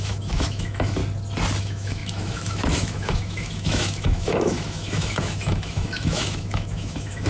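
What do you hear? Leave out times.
Enriched milk-bun dough being kneaded by hand with buttered hands: irregular soft sticky squelches and slaps as it is stretched and folded, with a few louder thuds of the dough pressed onto the board. A low steady hum underneath.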